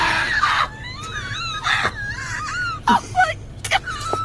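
A person laughing hysterically in high, wheezing squeals that waver up and down in pitch, broken by short breathy gasps.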